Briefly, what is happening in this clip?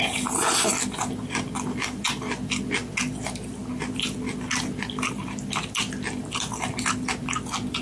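A person eating rice-noodle soup.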